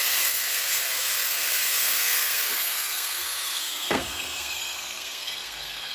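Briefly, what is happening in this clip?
Electric angle grinder running steadily with a high whine.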